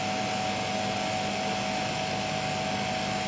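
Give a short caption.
Industrial sewing machine (model 1335M) running steadily as it stitches a mattress foundation cover.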